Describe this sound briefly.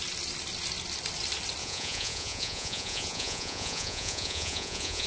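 Pomfret fish coated in red masala shallow-frying in hot oil in a cast-iron pan, a steady sizzle.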